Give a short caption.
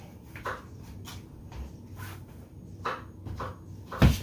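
Outdoor furniture parts being fitted and pushed together during assembly: irregular knocks and clunks, several loud ones among lighter taps and clicks.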